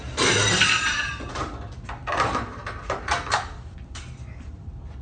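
A steel bandsaw blade rattling and clattering as it is handled on a DoAll vertical bandsaw: one loud clatter about half a second in, several shorter rattles around two to three and a half seconds, then a few faint clicks.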